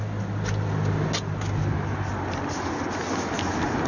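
A car engine idling: a steady low hum that grows a little louder, with a few light clicks over it.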